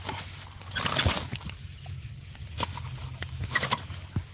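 Grass rustling as a landed snakehead thrashes and is grabbed and handled: several short bursts of rustling, the loudest about a second in, with a few sharp clicks between them.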